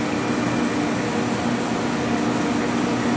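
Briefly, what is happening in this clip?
Steady hum of an X-ray photoelectron spectrometer's vacuum pumps.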